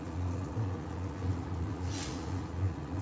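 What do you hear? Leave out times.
Rice being stirred into a pot of boiling stock with a spatula.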